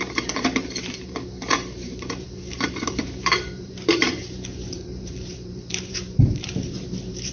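Small clicks and knocks of a travel mug being handled and sipped from, over a steady low hum, with a single dull thump about six and a half seconds in.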